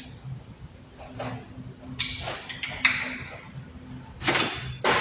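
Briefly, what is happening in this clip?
Metal tools scraping, clinking and knocking as someone rummages in a rolling tool chest.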